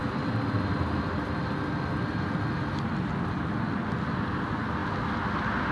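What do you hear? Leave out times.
Steady rolling and wind noise of riding along a paved bike path.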